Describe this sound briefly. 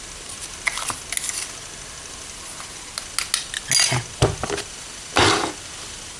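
A plastic tray of thick embossing powder being handled and shaken over a stamped piece, making light plastic clicks and rattles.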